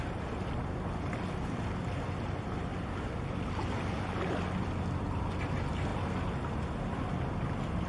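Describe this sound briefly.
Container ship passing close by: a steady low engine drone that grows slightly louder as the ship draws level, under wind and water noise.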